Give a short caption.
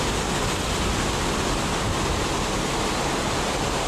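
Steady rush of ocean surf, waves washing around the surfers, with an uneven low rumble underneath.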